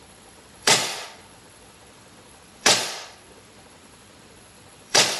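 Tokyo Marui Detonics .45 gas blowback airsoft pistol firing three single shots about two seconds apart. Each shot is a sharp crack of the gas discharge and the slide cycling, dying away in about half a second.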